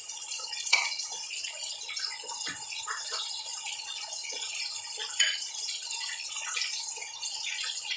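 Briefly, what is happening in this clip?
Fish cake frying in hot oil in a pan, a steady sizzle, with scattered clacks and scrapes of a metal utensil against the pan.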